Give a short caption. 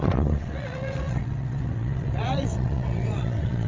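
Steady low drone of a small open-sided passenger vehicle driving along, its engine and road noise running evenly.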